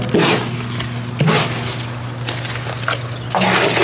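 Short scuffing and handling noises of outdoor garden work with soil and a hose: three or four brief bursts, about half a second in, at a second and a half, and near the end, over a steady low hum.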